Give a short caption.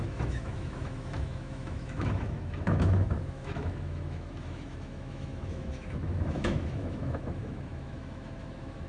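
Garbage truck's automated side-loader arm (Labrie Automizer) lifting a wheeled trash cart, tipping it over the hopper and lowering it back to the curb, over the truck's steady running engine. Several sharp bangs punctuate the cycle, loudest around the dump as the cart knocks against the arm and hopper.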